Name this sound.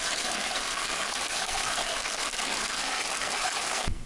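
stream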